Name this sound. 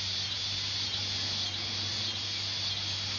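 cicada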